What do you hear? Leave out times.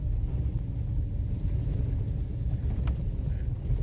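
Car driving up a gravel dirt track, heard from inside: a steady low rumble of engine and tyres, with small clicks and knocks now and then from the rough road.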